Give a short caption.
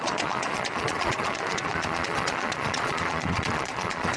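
Hooves of a horse pulling a tanga cart clip-clopping rapidly and steadily on an asphalt road at racing speed.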